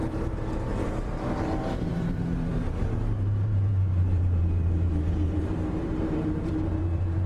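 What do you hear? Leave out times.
Porsche 911 SC's air-cooled 3.0-litre flat-six under hard racing acceleration, heard from inside the cabin.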